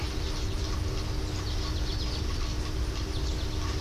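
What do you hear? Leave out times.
Rain pattering in many small, irregular drips.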